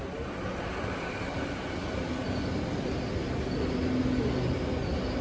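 GWR Class 800 bi-mode train running slowly past close by along the platform, a steady rumble and hum that grows louder, with a faint high squeal from the wheels starting about halfway through.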